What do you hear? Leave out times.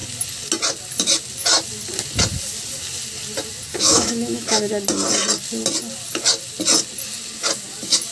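Slotted spatula stirring and scraping onion-and-potato sabzi around an oiled wok, with steady sizzling of the frying vegetables and frequent sharp clicks and scrapes of the spatula against the pan.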